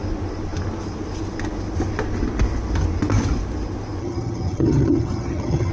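Spoon and kitchen containers knocking and clinking against the countertop: a few scattered knocks, the loudest about three seconds in and two close together near five seconds, over a steady low hum.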